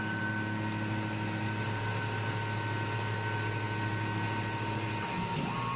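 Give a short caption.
Tormach PCNC 1100 CNC mill running its program.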